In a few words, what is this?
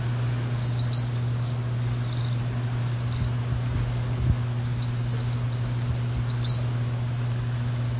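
bird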